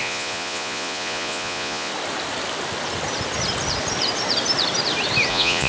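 Creek water running steadily, with a small bird singing a quick series of short falling chirps from about halfway through.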